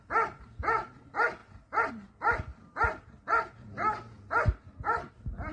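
A protection-sport dog barking steadily at the helper holding the bite sleeve, about two loud barks a second, evenly paced. This is the hold-and-bark, where the dog guards the helper by barking without biting.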